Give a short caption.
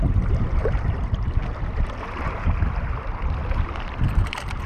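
Small waves lapping and washing against a rocky shoreline, with wind buffeting the microphone as a low rumble, and a couple of faint clicks.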